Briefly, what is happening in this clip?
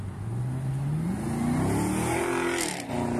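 Yellow Chevrolet Camaro's engine revving hard as it accelerates past.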